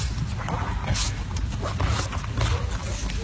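Bare feet padding and light thuds on the foam mats as attackers move in, scattered a few times a second, over a low murmur of voices in the hall.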